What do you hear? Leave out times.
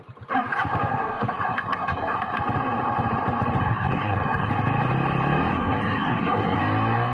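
Motorcycle engine running close by, its pitch rising and falling as the throttle is worked.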